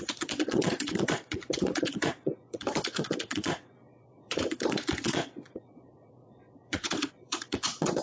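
Typing on a computer keyboard: quick runs of key clicks in three bursts, with short pauses between them.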